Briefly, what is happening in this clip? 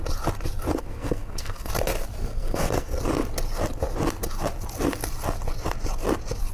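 Frosted ice being bitten and crunched close to the microphone, a dense crackling of breaking ice.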